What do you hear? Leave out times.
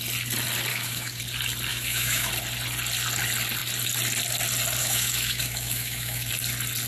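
Salted dongchimi broth being poured slowly and faintly from a plastic container into a plastic tub of vegetables, tipped gently to keep it from splashing.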